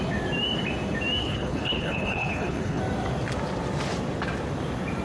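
A songbird calling a run of short whistled notes, each high note followed by a lower one, about two a second, which stop about halfway through. Under it is a steady faint hum of outdoor background noise, with a few light clicks near the middle.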